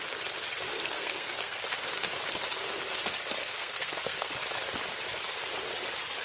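Light rain pattering: a faint, steady hiss with many small scattered ticks.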